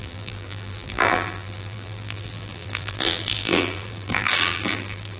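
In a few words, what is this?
plastic container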